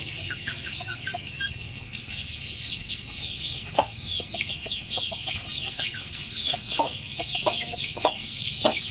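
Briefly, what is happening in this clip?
Chickens clucking faintly.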